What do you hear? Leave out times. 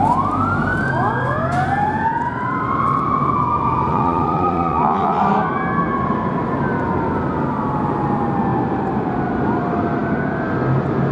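Pierce fire engine pulling out, its diesel running.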